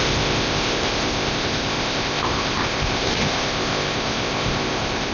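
Steady rustling hiss of apple-tree leaves, with a few light clicks around the middle.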